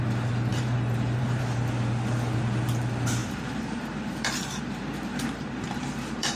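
A spoon clinking against a plate twice, about two seconds apart, while eating. A low steady hum runs under the first half and stops abruptly.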